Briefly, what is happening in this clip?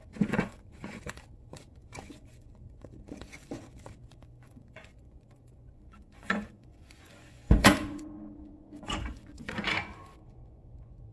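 Wood fire crackling and popping in a Harman Mark I coal stove, irregular sharp snaps over a low steady hum.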